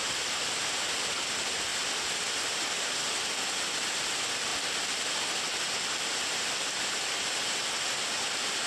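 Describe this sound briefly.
Steady rain of a thunderstorm, an even hiss that holds constant throughout, with a few faint brief knocks.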